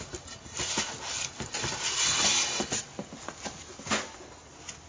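Handling noise from a spoked bicycle wheel with a hub motor being turned over and laid flat on a cardboard box: scattered knocks and clicks, with a rustling scrape about one and a half to two and a half seconds in.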